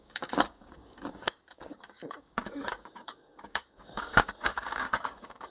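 Handling noise: irregular light clicks and rustles as a hand moves the camera and the plastic Lego model about.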